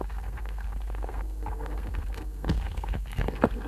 Forest Garden, UK - fallen apricot
fallen fruit attracting wasps and flies